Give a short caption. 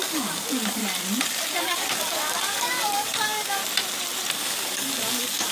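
Tofu slabs sizzling in oil on a flat iron griddle, a steady hiss.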